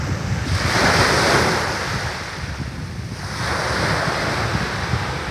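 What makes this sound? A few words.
ocean waves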